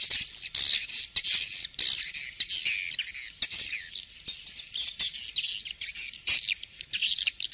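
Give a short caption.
Swiftlet lure call: a dense, unbroken stream of high chirps and twitters from many swiftlets, the recorded call played from swiftlet houses to draw the birds in to roost and nest.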